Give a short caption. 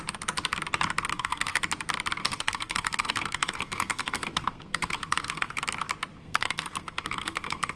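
Typing on an Akko 3068B Silent 65% mechanical keyboard with Akko Jelly Pink linear switches and PBT dye-sub keycaps.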